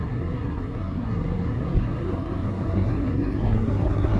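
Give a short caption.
Triumph Bonneville T100 sidecar outfit's 865 cc parallel-twin engine running on the move.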